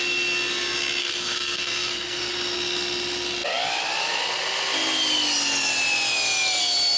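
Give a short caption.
A table saw rips a sheet of plywood with a steady motor tone.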